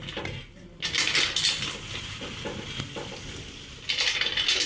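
Clattering and clinking of metal parts being handled, in two louder spells, about a second in and again from about four seconds in.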